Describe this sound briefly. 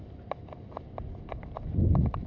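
Rapid, irregular clicks and taps that keep step with a small terrier walking, picked up by a camera strapped to its back.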